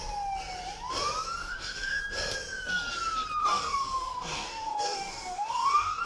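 Police car siren on wail, sliding slowly down in pitch and then sweeping quickly back up, twice. Short repeated knocks and rustling sound over it.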